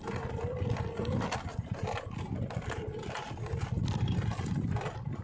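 Motorcycle engine running at low speed over a rough, rocky dirt trail, with scattered knocks and rattles over the rumble, a little louder about three and a half seconds in.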